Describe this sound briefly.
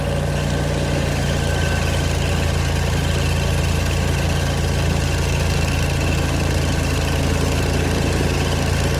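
Engine of an old Vermeer stump grinder running steadily at a constant speed.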